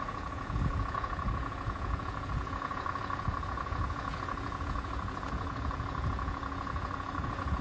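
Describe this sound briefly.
Scania R580 truck's V8 diesel engine running at low revs as the truck creeps forward.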